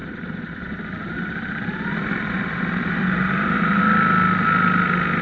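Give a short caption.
BMW R1150GS air/oil-cooled boxer twin engine running on the road.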